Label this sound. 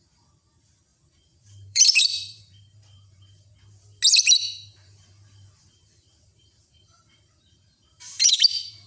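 lovebird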